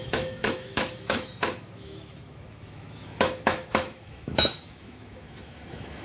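Hand hammer striking metal at the rear axle of an electric scooter, knocking it loose to free the rear wheel. There are six quick blows at about three a second, a short pause, then four more, each with a brief metallic ring.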